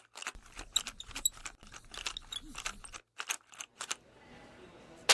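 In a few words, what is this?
clicks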